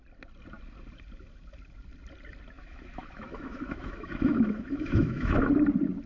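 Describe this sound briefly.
Shallow sea water sloshing and gurgling as heard underwater, muffled and dull.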